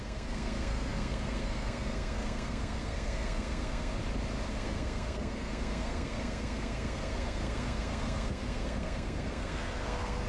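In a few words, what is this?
motorcycle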